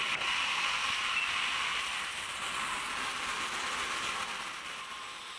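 Sawmill machinery running with a steady mechanical noise, easing off slightly near the end.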